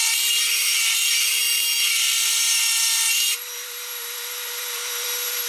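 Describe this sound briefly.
High-speed rotary tool with an abrasive grinding stone running steadily as it grinds rust off the steel inside an old coal iron.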